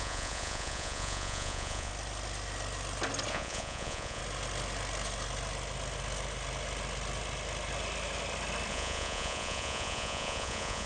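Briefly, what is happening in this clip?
John Deere 4020 tractor's six-cylinder diesel engine idling steadily.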